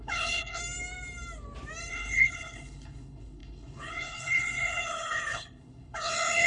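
Domestic cat meowing: four long, drawn-out meows, each held at a steady pitch for a second or more.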